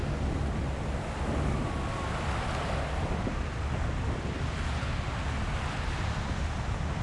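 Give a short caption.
Tour boat's engine running steadily under the rush of churning whitewater at the foot of the Rhine Falls, with wind buffeting the microphone.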